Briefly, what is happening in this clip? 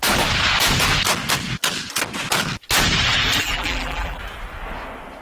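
Towed artillery gun firing again and again.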